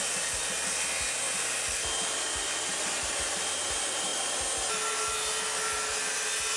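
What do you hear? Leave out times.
Corded circular saw running steadily, its blade cutting lengthwise through a crumbly mushroom-mycelium and wood-chip blank, with a constant motor whine under the cutting noise.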